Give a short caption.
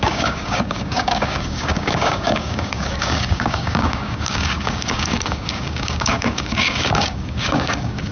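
Unboxing handling noise: a clear plastic tape seal being peeled off a cardboard box and the box being opened.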